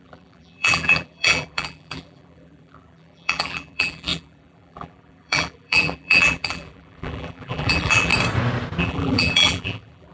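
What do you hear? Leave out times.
Metal spoon clinking and scraping against a ceramic plate while eating: many quick, sharp taps in irregular runs.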